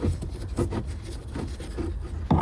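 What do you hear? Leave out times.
Small stubby Phillips screwdriver turning a loosened screw out of a car's glove box trim: faint scraping and light ticks of the bit in the screw.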